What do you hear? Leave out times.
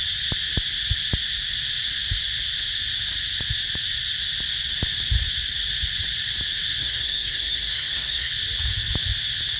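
Steady insect chorus, an even high-pitched buzz that does not change, with scattered soft low thumps.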